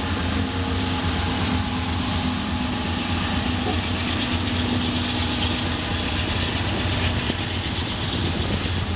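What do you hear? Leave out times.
A consist of diesel-electric freight locomotives passing close by, their engines running with a loud, steady low drone.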